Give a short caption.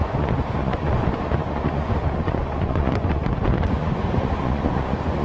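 Express passenger train running at speed, a steady rush of wheel and rail noise with wind on the microphone held outside the coach.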